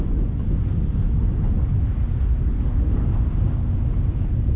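Wind buffeting the microphone, a loud, steady low rumble, over the open water around a small boat.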